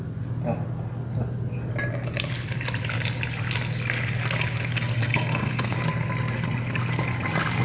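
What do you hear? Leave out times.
Alcohol-based hand sanitizer solution poured from a glass beaker through a plastic funnel into a plastic bottle.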